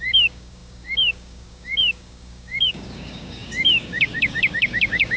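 A songbird singing: five spaced whistled notes, each a short rising note then a falling slur, then, about two-thirds of the way through, a fast run of falling notes at about six a second. A low steady hum runs underneath.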